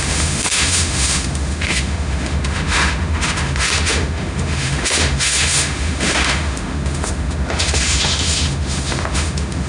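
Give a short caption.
Vinyl record packaging being handled: the paper inner sleeve and card photo insert rustle, slide and crinkle in irregular bursts, with a few sharp taps and clicks, over a steady low hum.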